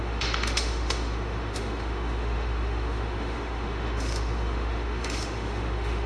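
Small metallic clicks from a hex key working a bolt that fastens a bottle jack to a steel press bracket: a quick cluster about half a second in and a few fainter ones later. A steady low hum runs underneath.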